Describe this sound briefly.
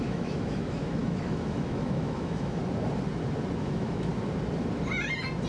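Steady low running rumble of an E2-series 0 Shinkansen train, heard from inside the passenger cabin.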